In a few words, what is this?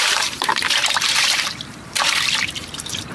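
water splashing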